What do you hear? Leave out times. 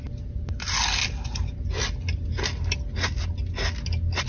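Close-up mouth sounds of chewing a Dubai chocolate bar: milk chocolate filled with pistachio cream and crisp shredded kataifi pastry, crunching and crackling steadily.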